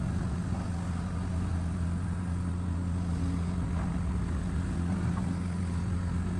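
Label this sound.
excavator engine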